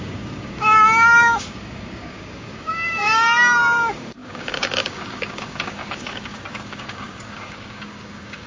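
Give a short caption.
Pet cats shut in carriers in a car, meowing loudly in protest.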